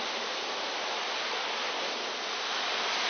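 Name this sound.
pet dryer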